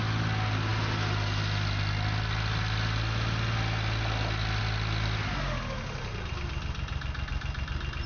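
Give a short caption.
International 275 tractor engine running under a working loader.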